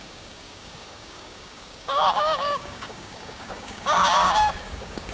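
Birds calling in two short bursts about two seconds apart, each a few overlapping calls, over a steady background hiss.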